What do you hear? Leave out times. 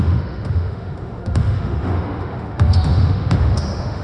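A basketball bouncing repeatedly on a hardwood court floor in uneven thumps as it is dribbled and played, with short high squeaks of sneakers on the floor.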